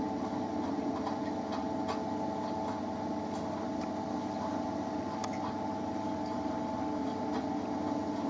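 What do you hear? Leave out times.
A running saltwater reef aquarium: a steady, even hum from its pumps with water moving and trickling at the surface, and a few faint ticks.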